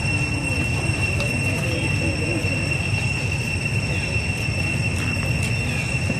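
Steady high-pitched drone of insects, one unbroken whine that does not change, over a low background rumble.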